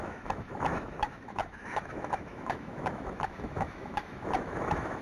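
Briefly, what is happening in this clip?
Horse's hooves clip-clopping on a paved lane, with wind buffeting the microphone in loud gusts.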